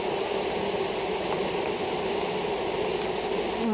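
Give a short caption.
Honeybees buzzing in a steady dense hum, with single bees passing close now and then and swelling louder.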